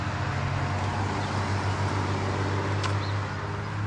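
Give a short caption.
A motor vehicle's engine running with a low, steady hum that wavers slightly in pitch.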